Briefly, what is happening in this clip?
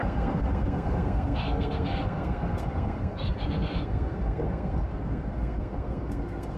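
JR East local train running on the rails, heard from behind the driver's cab: a steady rumble of wheels on track with scattered clicks, growing gradually quieter.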